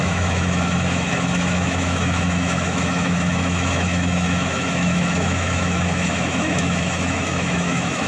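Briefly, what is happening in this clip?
Kubota rice combine harvester's diesel engine and threshing drum running steadily under load as it cuts and threshes rice, a constant low hum.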